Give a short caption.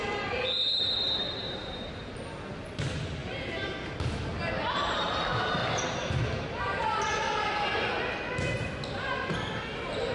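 A volleyball rally in an echoing gymnasium: sharp thuds of the ball being served, passed and hit, over indistinct chatter and calls from players and spectators.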